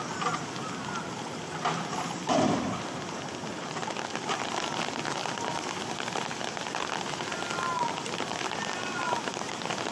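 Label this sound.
rain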